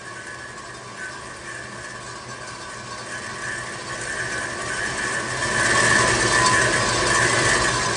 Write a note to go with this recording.
Here the sound of a process that is described with the german word: anschwänzen - translation says: sparging - but I am not so sure. In this process the brew master fills in water inside the brewing tank from inside thru a kind of shower. Heinerscheid, Cornelyshaff, Brauerei, anschwänzen, Hier das Geräusch von dem Prozess, der mit dem deutschen Wort "anschwätzen" beschrieben wird. Dabei füllt der Braumeister Wasser in den Brautank durch eine interne Dusche. Heinerscheid, Cornelyshaff, aspersion, Maintenant le bruit d’un processus qui porte en allemand le nom de : anschwänzen – la traduction est : asperger. Au cours de ce processus, le maître brasseur injecte de l’eau à l’intérieur de la cuve de brassage par une sorte de douche.